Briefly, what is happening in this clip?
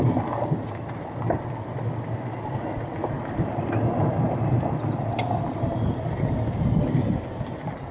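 Rolling vehicle riding along a rough track.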